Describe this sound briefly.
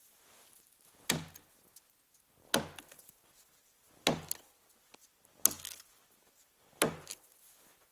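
Forged hand axe chopping into the trunk of a dry standing fir.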